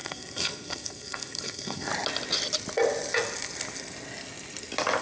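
Butter spooned from a glass bowl into a skillet: a spoon taps and clicks against the bowl and pan several times over a steady low sizzle of frying.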